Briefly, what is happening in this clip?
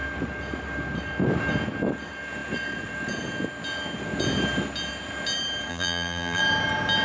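Two EMD GP40-2 diesel locomotives hauling a passenger train approach, their engines growing louder over a steady high-pitched tone. From the latter part on, wheels clatter in a regular rhythm as the locomotives draw close.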